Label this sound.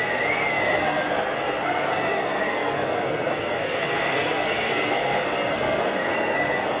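wind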